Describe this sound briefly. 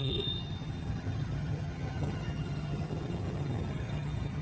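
Steady street traffic rumble.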